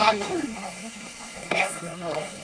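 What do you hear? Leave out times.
Children's voices calling out short phrases.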